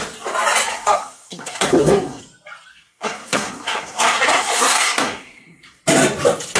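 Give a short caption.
Plastic water bottle being flipped again and again and landing on a glass tabletop.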